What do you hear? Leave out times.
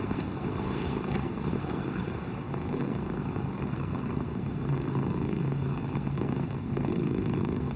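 Domestic cat purring steadily while it lies on its back being stroked. A few brief, sharp clicks come through.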